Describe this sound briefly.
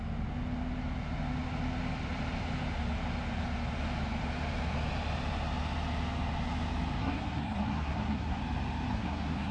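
JCB 205 tracked hydraulic excavator's diesel engine running steadily under load while the boom and arm work, the upper structure slews and the machine travels on its tracks.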